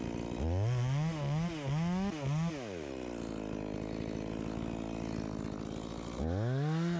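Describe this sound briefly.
Two-stroke Stihl chainsaw idling, revved up and dropped back in short throttle bursts.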